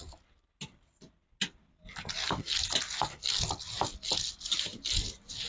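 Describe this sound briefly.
Heavy stone roller knocking and grinding on a granite grinding slab (ammi kal), crushing ginger and garlic.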